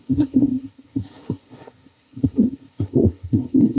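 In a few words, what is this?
fountain pen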